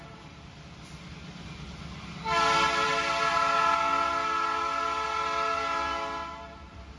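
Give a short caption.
Diesel locomotive air horn sounding at a road crossing.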